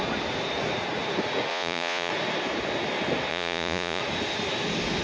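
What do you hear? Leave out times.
Airbus A380-800 taxiing, its four jet engines running at taxi power as a steady noise with a faint high whine.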